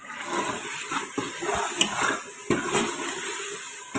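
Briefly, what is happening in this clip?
A metal spoon clinking and scraping against the pressure cooker while stirring spices into a frying onion-tomato masala.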